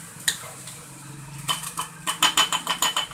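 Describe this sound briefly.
Metal spoon clinking and scraping against a glass bowl as thick red icing-sugar paste is scooped into a piping bag.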